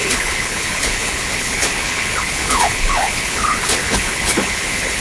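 Mame shiba puppy giving a few short, high whimpering squeaks that drop in pitch, about halfway through, among scattered light clicks and taps.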